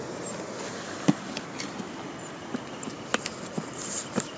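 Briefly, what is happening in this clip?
Irregular clicks and knocks of a handheld camera being handled and carried, over a steady background hiss.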